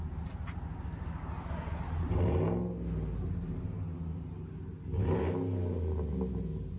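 2015 GMC Sierra Denali's 6.2-litre V8 idling through a dual exhaust with a Flowmaster Super 44 muffler. It is revved twice, about two seconds in and again about four and a half seconds in, each rev rising and then dropping back to idle.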